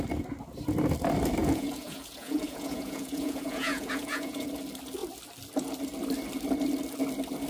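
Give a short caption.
Water running and splashing over a steady low hum.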